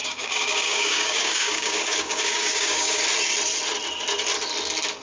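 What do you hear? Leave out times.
Vertical bandsaw cutting through a small piece of aluminum: a harsh, noisy cutting sound in long stretches.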